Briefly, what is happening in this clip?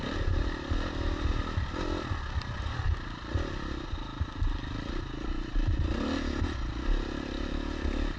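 Dirt bike engine revving up and down as it is ridden hard along a rough wooded trail.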